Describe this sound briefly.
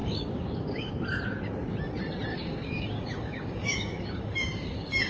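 Several wild birds calling in a dawn chorus over a steady low background noise.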